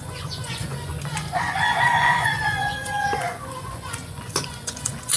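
A rooster crows once, one call of about two seconds that sags in pitch at the end. Around it come a few short sharp clicks, the sharpest about five seconds in.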